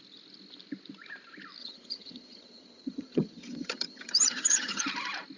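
Steady high-pitched trill of night insects. About three seconds in comes a single knock, then about a second of loud rattling and clicking from handling the fishing rod and reel while a fish is on the line.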